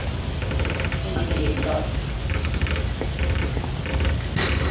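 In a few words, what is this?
rotary encoder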